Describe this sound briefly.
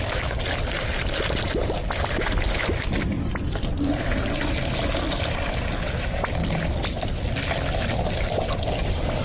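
Stream of water from a hose pouring onto a plastic toy tractor and splashing into a muddy puddle.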